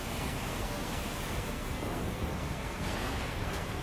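Steady storm ambience: a continuous rushing noise, even and unbroken, with no distinct thunderclaps.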